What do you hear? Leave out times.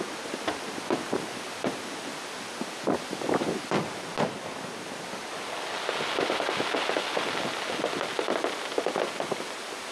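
Fireworks display: aerial shells bursting in irregular sharp bangs.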